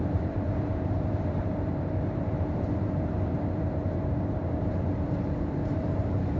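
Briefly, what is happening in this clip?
Scania Solar single-deck bus driving at a steady pace, heard from inside the saloon: a constant engine and road rumble with a steady, even whine over it.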